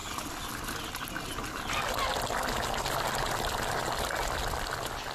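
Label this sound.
simmering curry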